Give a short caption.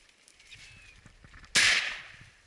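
A hunting dog's bell tinkling in short, irregular rings as the dog moves through the brush.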